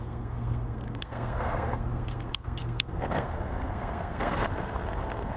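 Handling noise as a firework rocket is fitted into holes in a plastic toy bulldozer: a few sharp clicks and short scraping rustles, over a faint steady low hum.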